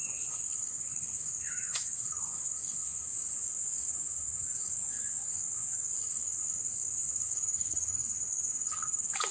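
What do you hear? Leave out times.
Steady, high-pitched drone of insects.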